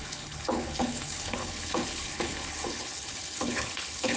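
Salted anchovies, chilies and shallots being stir-fried in a non-stick frying pan: a steady sizzle, with the spatula scraping and knocking against the pan in repeated short strokes.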